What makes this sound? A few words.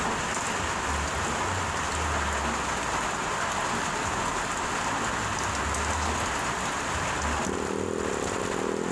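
hiss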